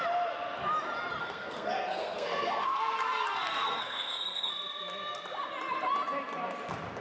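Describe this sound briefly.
Basketball bouncing on a hardwood gym floor during play, with players and spectators calling out indistinctly, all echoing in the large hall.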